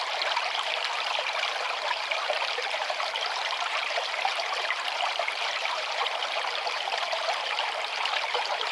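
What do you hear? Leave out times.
Small shallow stream running over stones, a steady trickling and splashing of water heard close to the surface.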